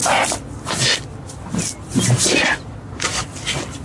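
Soil and leafy foliage rustling and scraping as a plant is pressed into the ground by hand: several short bursts, the loudest about two and a half seconds in.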